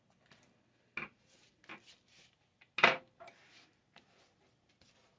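Paring knife scraping and tapping while seeds are cleaned out of a bell pepper on a plastic cutting mat, with a sharp clack about three seconds in as the knife is set down on the counter, then faint light ticks and rustling as hands brush the loose seeds off the mat.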